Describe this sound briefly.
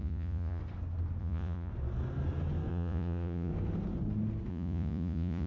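BMW rallycross car's engine heard from onboard, under hard throttle through the gears.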